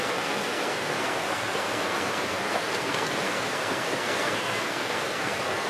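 A small creek's water running: a steady, even rush with no breaks.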